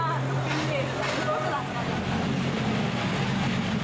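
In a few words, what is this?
car engine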